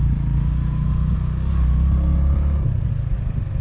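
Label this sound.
motorcycle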